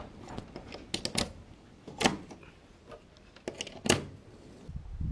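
Handling noise: a string of sharp clicks and knocks in several clusters, with dull low thumps near the end.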